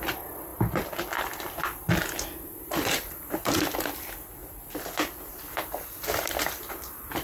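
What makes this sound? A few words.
footsteps on debris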